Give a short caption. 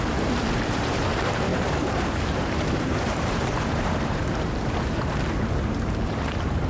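Moonen 85 motor yacht cruising past at speed: a steady rush of water from its bow wave and wake, with wind buffeting the microphone.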